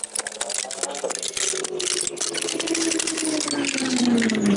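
Post-hole digger working a hole in soil under dry leaf litter: quiet crunching and scraping of earth with many small crackles. A faint hum falling slowly in pitch runs under the second half.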